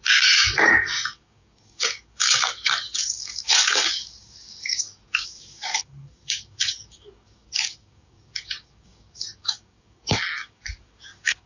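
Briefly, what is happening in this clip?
Hands squishing and pulling slime: irregular sticky clicks, crackles and small pops, uneven in spacing.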